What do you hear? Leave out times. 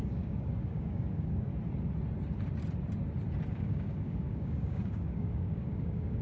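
Jet airliner cabin noise in flight: the steady low roar of the engines and airflow heard from inside the cabin, with a few faint light clicks.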